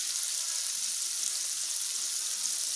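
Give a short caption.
Flour-coated chicken pieces deep-frying in hot oil: a steady, even sizzle and bubbling.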